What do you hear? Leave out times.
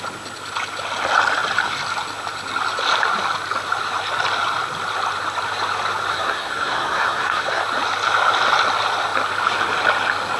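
Water splashing and lapping against the catamaran's pontoon hulls as a steady hiss, with a few sharp clicks scattered through it.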